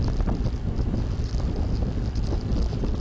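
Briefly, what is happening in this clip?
Loud wind buffeting the microphone of a camera riding along on a moving bicycle, a dense, fluttering low rumble with no steady tone.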